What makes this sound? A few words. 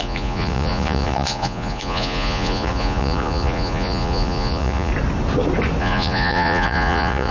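rooster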